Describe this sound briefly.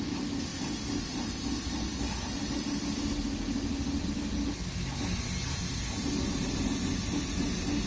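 Large-format 3D printer running a print: a steady whir of stepper motors and cooling fans.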